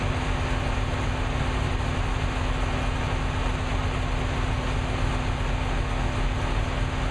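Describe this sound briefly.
Carbureted car engine with a solid-lifter camshaft idling steadily, its valve lash freshly set hot to .014 in.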